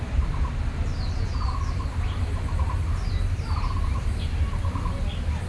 Hutoushan Park - Birdsong
Birdsong, Sony PCM D50 + Soundman OKM II
Taoyuan City, 公園, 11 September 2013, ~10:00